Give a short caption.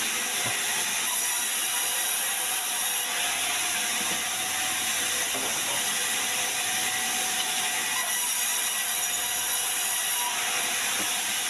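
Vertical sawmill band saw running steadily and cutting sengon logs into beams: a continuous loud, high hiss and whine of the blade, with a few faint knocks of the wood on the table.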